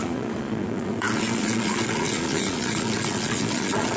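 Steel spoon stirring thick cocoa paste in a small steel bowl. The spoon clinks sharply against the bowl about a second in and more softly near the end, over a steady low hum.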